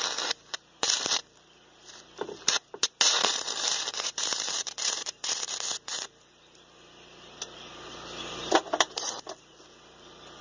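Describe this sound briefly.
Stick welding arc crackling as steel pipe joints are tack-welded.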